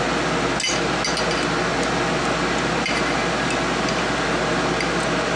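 Light metallic clicks and clinks of small steel parts in a Remington Model 12 .22 pump rifle's receiver being handled while the cartridge retainer is worked into place: a sharp cluster about a second in, then single clicks near three and five seconds, over a steady hiss.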